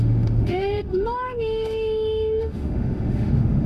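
Steady low road and engine rumble inside a moving car. About a second in, a voice holds one long drawn-out note for roughly a second.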